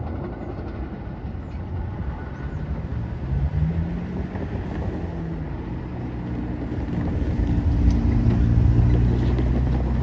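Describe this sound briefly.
Cars driving over a railroad grade crossing.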